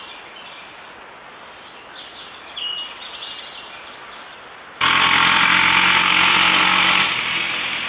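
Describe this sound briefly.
Birds chirping faintly against a quiet outdoor background.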